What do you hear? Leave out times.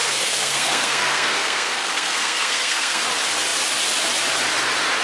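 Heavy rain falling on wet asphalt.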